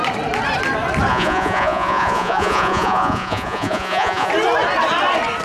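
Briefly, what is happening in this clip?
Many voices of players and courtside spectators calling and shouting over one another, steady throughout, with running footsteps on the hard court.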